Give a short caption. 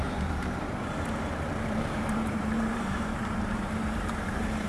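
Motor vehicle engines running in slow street traffic: a steady engine drone with a few shifting pitches over a low rumble. It grows slowly louder as the bicycle closes in behind a van.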